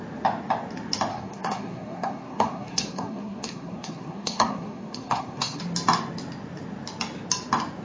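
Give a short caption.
A spoon stirring milk into strawberry purée in a tall drinking glass, clinking irregularly against the glass wall.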